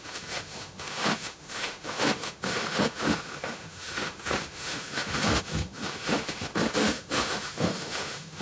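Satin and Ankara fabric rustling faintly in short, irregular swishes as a sewn bonnet is pulled right side out through an opening left in its seam.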